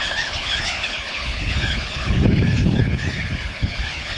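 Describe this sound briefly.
A black-legged kittiwake colony on a sea cliff calling, many birds overlapping in a dense, continuous clamour.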